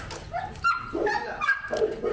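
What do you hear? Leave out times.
A muzzled bully-type dog giving short whining cries and barks as it lunges and tears at a jute bite pillow.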